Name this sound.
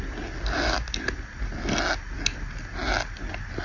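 crushed soap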